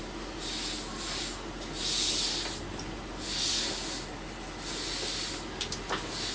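Inside a Toei 5300 series subway car running between stations: a steady low rumble with a hiss that swells and fades every second or so, and a few sharp clicks near the end.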